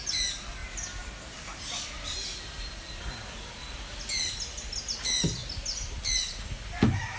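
Birds chirping and calling in clusters of short high notes, with a rooster crowing in the background. Two knocks come about five and six and a half seconds in, the second the loudest.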